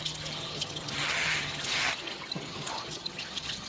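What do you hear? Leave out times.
Water from a garden hose spray nozzle hissing onto a car's painted body panels as the car is rinsed.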